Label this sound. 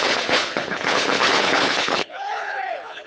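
firecrackers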